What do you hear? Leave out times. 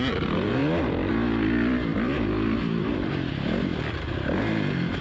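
Dirt bike engine heard from on board while riding a motocross track, its pitch repeatedly rising and falling as the rider opens and closes the throttle.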